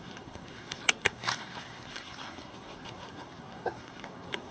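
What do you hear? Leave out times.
A black-and-tan Shiba Inu puppy's paws pattering on asphalt as it walks.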